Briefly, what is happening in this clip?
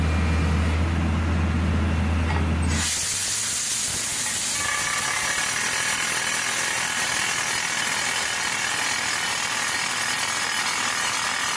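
Furukawa PCR 200 crawler rock drill.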